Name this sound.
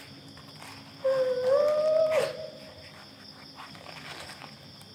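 vocal call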